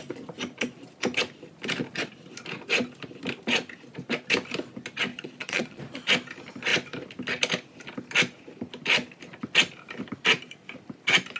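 Irregular clicks and light knocks, roughly two or three a second, from hand tools and metal parts being handled while a shock absorber is taken apart.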